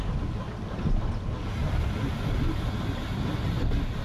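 Wind buffeting the microphone over the steady low hum of an outboard motor and water rushing past the hull as the boat trolls.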